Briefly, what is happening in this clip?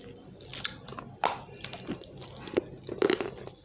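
A crunchy white snack bitten and chewed right up against a microphone: irregular sharp crunches and crackles.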